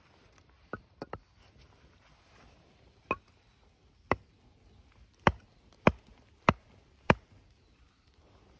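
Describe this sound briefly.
Hatchet chopping into a small stick of firewood set on a stone: about fourteen sharp wooden knocks at uneven intervals.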